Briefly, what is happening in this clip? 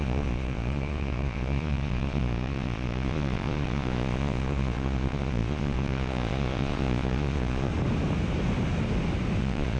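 Steady, heavy wind noise on the microphone of a moving motorcycle, with the motorcycle's engine running underneath.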